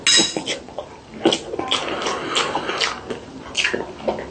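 Chewing and slurping of instant noodles with scattered short mouth clicks, opened by one sharp, loud click just after the start.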